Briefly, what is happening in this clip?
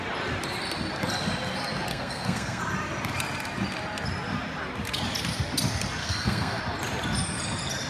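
A basketball bouncing on a wooden gym floor, with a steady murmur of voices from players and spectators, all echoing in a large indoor hall.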